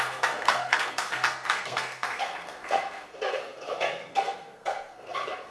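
Finger cymbals (zills) struck in a quick rhythm, each strike a bright metallic clink that rings briefly. The strikes come densely at first, then settle into a sparser, grouped pattern about two and a half seconds in.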